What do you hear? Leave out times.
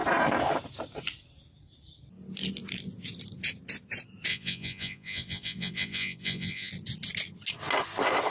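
Drilling machine boring into a steel block clamped in a machine vise.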